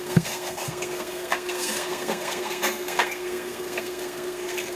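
Handling noises inside a wooden subwoofer enclosure during the mounting of a subwoofer: one sharp knock about half a second in, then scattered light clicks and scrapes, over a steady hum.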